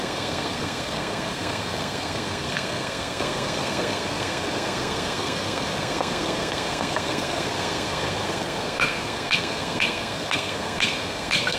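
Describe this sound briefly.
Wood campfire and split kindling: scattered sharp crackles and clicks over a steady hiss.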